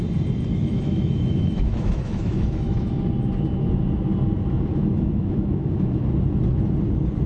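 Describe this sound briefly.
Cabin noise of a Boeing 777-300ER's GE90 engines and wheels as the airliner rolls along the runway: a loud, steady rumble.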